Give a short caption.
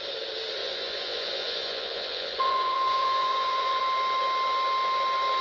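NOAA Weather Radio alert coming through a small handheld radio's speaker.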